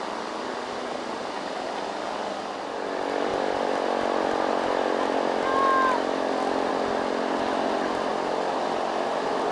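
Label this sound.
truck engine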